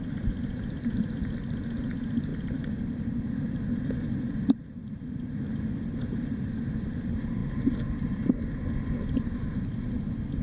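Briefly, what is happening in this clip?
Muffled underwater rumble of water moving around a submerged camera.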